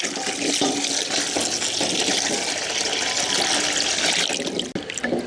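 A stream of water pouring and splashing into a stainless steel bowl of potatoes being washed, running steadily with a few light knocks.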